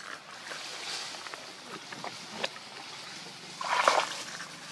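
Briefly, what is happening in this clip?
Dry leaf litter rustling and crackling under a macaque's hands and feet as it moves about on the ground.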